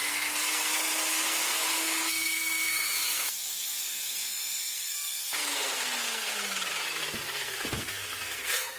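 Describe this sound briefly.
Quick cuts of shop power tools working metal exhaust tubing: a portable bandsaw cutting the tube and a belt grinder dressing the cut ends.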